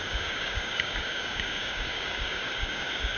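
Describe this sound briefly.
Steady rush of water pouring over a low dam spillway, with frequent soft, irregular low thumps close to the microphone.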